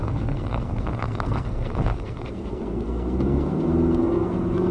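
Car engine and road noise from inside the cabin while driving, a steady low rumble with a few light ticks; about halfway in an engine drone with steady tones comes up and gets a little louder.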